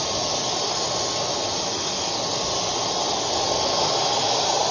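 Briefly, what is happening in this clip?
Hair dryer blowing: a steady rush of air with a faint motor whine.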